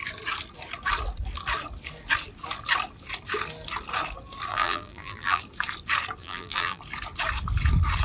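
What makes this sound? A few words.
hand milking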